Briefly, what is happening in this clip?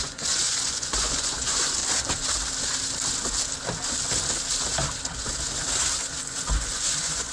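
Crinkling and crackling of reflective foil-bubble insulated window covers being handled and pressed into place, in uneven bursts of small crackles.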